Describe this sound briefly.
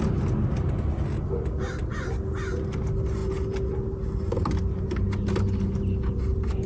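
Clicks and knocks of a car's plastic dash trim being pried and pulled loose.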